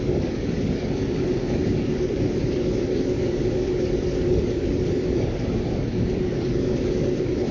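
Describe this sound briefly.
Bizon ZO-58 Rekord combine harvester running steadily at work, a continuous heavy rumble with one steady whine held through it.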